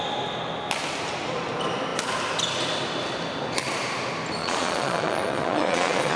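Badminton rally: rackets sharply striking a shuttlecock about five times, a second or so apart, with sneakers squeaking on the court mat between hits. The sounds ring with the echo of a large hall.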